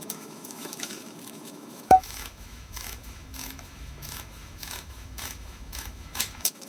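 Scissors snipping through a sheet of rubbery non-slip mesh drawer liner, as a run of short, crisp cutting clicks. One sharp, much louder click comes about two seconds in.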